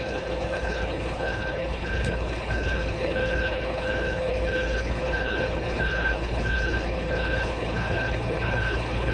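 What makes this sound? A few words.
travel lift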